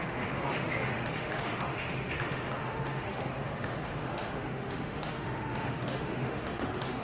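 Table tennis balls clicking off paddles and the table, short sharp ticks at an uneven rate, over a murmur of voices in the hall.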